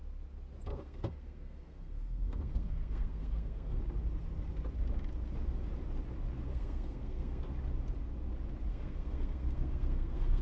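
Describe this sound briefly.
Vehicle engine and drivetrain rumbling steadily under load while driving through deep snow on a woodland trail.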